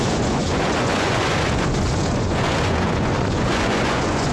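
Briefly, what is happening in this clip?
Loud, steady wind buffeting the phone's microphone.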